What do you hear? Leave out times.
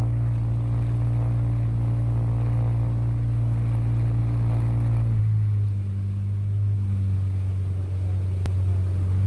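Boat's outboard motor running steadily.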